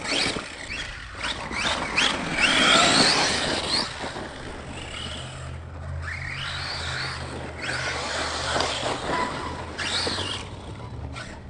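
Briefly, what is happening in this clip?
Arrma Kraton 4S RC monster truck's brushless motor and drivetrain whining in repeated bursts of throttle. The pitch rises and falls with each burst, and it cuts off suddenly between runs.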